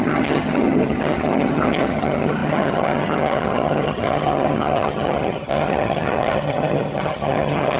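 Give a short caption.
HAVA R01 compact countertop dishwasher running a wash cycle: a steady motor hum under water spraying and splashing against the dishes and door.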